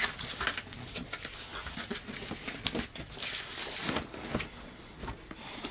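Handling noises from opening a case of sealed trading-card boxes: irregular rustling, scraping and light knocks of cardboard and wrapping.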